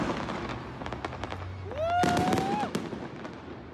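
Fireworks going off in quick succession: a run of sharp bangs and crackles, loudest about two seconds in. Over that loudest stretch a person lets out a whoop that rises and then holds its pitch.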